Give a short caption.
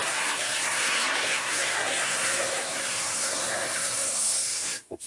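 Aerosol can of expanding polyurethane foam spraying with a steady hiss as foam is laid in rows.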